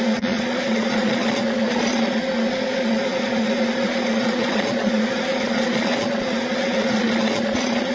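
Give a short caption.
Crawler bulldozer running steadily while pushing rock: a constant machine whine at one unchanging pitch, with no revving.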